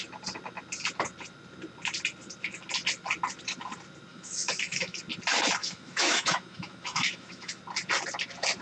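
Foil hockey-card pack wrapper being torn open and crinkled by hand, with many small crackles and a few louder crinkling tears a little past the middle.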